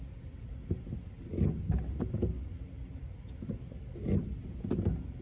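Hollow leather punch in a drill press being pushed down through a leather sheet, several times: a run of knocks and clunks from the press and punch hitting the board below, the loudest two about one and a half seconds in and a little past four seconds, over a low hum.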